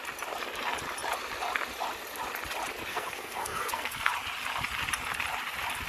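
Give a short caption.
German Shorthaired Pointers vocalizing in short, repeated cries.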